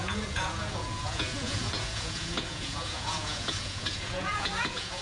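Food sizzling as it is stir-fried in a pan, with a utensil scraping and clacking against the pan every second or so.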